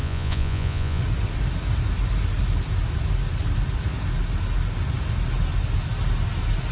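Steady low rumble of heavy road vehicles and road noise, with a faint short tick about half a second in.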